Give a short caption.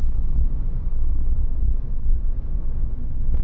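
Steady low rumble of a car driving at about 70 km/h on a wet road, engine and tyre noise heard from inside the cabin.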